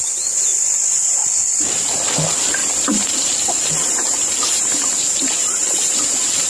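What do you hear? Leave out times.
A steady, high-pitched drone of insects, with faint scattered small knocks and rustles.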